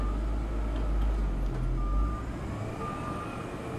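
Heavy machinery running with a low rumble while a reversing alarm beeps at about one short beep a second. The deepest part of the rumble drops away about two and a half seconds in.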